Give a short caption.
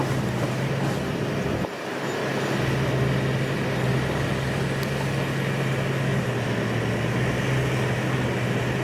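Komatsu crawler bulldozer's diesel engine running steadily at constant speed while it pushes a pile of soil, with a thin high whine over the engine note.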